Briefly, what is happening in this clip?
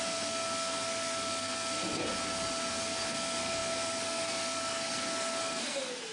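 Vacuum cleaner running steadily with a high motor whine and a few brief knocks from the wand.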